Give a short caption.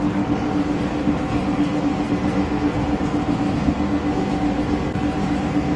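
A steady hum and hiss that does not change: one constant low tone and a fainter higher one over an even haze of noise.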